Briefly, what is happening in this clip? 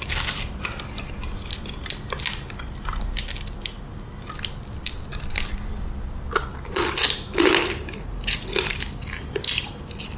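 Close-miked eating of boiled blue crab: irregular cracks and crackles of shell being broken by hand, with chewing of the crab meat.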